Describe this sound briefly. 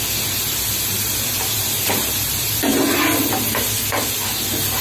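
Sweet corn kernels coated in flour, cornflour and chilli powder deep-frying in hot oil, a steady sizzle. A metal slotted spoon stirs them and scrapes and knocks against the pan now and then.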